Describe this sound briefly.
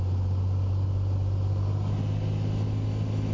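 Single-engine light aircraft's piston engine and propeller droning steadily, heard from inside the cockpit.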